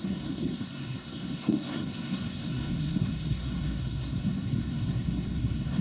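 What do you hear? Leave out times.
New Holland combine harvester running while harvesting grain.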